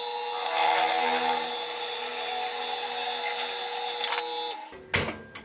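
Small lathe motor running with a steady whine while a thin parting tool cuts through a spinning cast resin pen blank, a harsh scraping hiss that lasts about four seconds. The lathe stops a little after four and a half seconds in, followed by a few light knocks.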